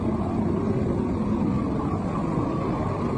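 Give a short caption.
Propane weed-burner torch roaring steadily as it chars wooden deck boards.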